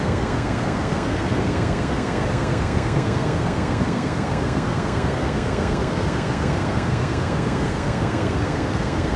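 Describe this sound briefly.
Forest stream rushing over rocks.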